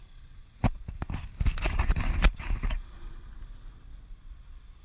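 Riding noise picked up by a bicycle-mounted action camera: wind rushing over the microphone and the rattle of the bike over the road surface. There is a sharp knock about a second in and a louder, rougher stretch from about one and a half to three seconds, then a steadier, quieter rush.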